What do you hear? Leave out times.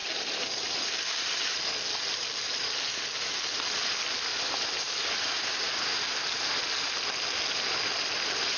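Gopchang (intestines) sizzling and spitting in a lot of rendered fat on a cast-iron griddle over a gas camping stove, a loud steady hiss.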